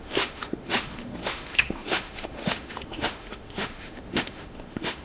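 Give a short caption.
A quick, irregular run of sharp crunching clicks.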